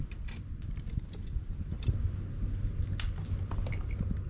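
Wind buffeting the microphone, with scattered light clicks and clinks throughout, the sharpest about three seconds in.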